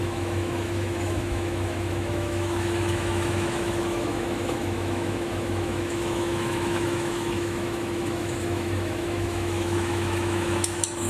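Chopsticks clinking and scraping against a glass food container and a pan, over a steady hiss and hum. Two sharp knocks come near the end.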